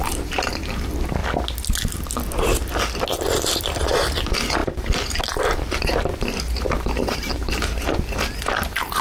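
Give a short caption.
Close-miked chewing and crunching of Korean green onion chicken (pa-dak): crispy fried chicken and shredded raw green onion crunched between the teeth.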